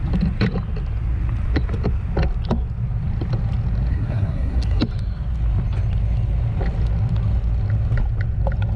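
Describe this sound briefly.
Wind buffeting the action camera's microphone as a bicycle rides along a rain-soaked path.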